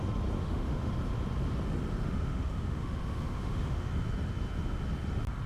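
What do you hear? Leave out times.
Wind and road noise from riding a 2019 Yamaha Tracer 900 GT motorcycle, whose engine is an inline three.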